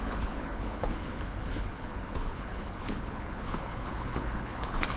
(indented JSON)
{
  "title": "gospejna ulica, maribor - friday evening, walking",
  "date": "2014-08-14 21:12:00",
  "latitude": "46.56",
  "longitude": "15.64",
  "altitude": "271",
  "timezone": "Europe/Ljubljana"
}